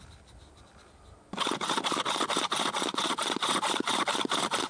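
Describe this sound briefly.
Flint drill bit being twisted by hand into hard antler, stone grating on antler.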